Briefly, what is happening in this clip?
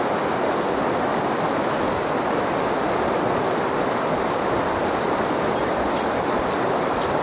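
Steady rush of river water flowing over a shallow cobble riffle.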